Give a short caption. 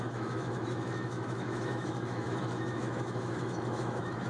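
Steady road and engine noise of a vehicle driving along a highway, heard from inside the cabin: a constant low hum with tyre noise that does not change.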